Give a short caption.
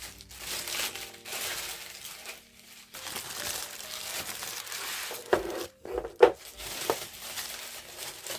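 Thin white wrapping paper crinkling and rustling as small ornate plaster frames are unwrapped by hand, with a few sharp knocks as the frames are set down on the desk.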